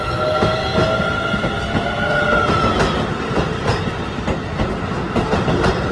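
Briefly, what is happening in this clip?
Keio Line electric commuter train running over the turnout and rail joints, with a steady clickety-clack from its wheels.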